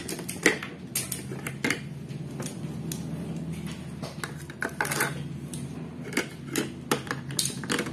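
Plastic toy dishes and cutlery clicking and clattering as they are set into a toy sink and its dish rack: a run of irregular light knocks, some sharper than others.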